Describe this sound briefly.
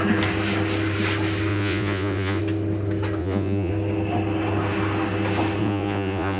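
Beko Eco Care WMA 1510 W front-loading washing machine running a 60 °C eco wash: its motor hums steadily as the drum tumbles a sudsy load, with light scattered clicks.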